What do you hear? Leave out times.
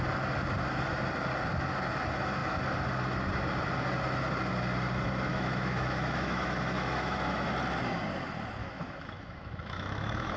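Kubota tractor's diesel engine running steadily while it drives a rotary tiller through a flooded rice paddy.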